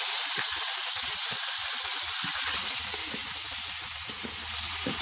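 Marinated liver slices sizzling in hot butter and oil in a frying pan, just after being tipped in: a steady frying hiss scattered with small crackling pops.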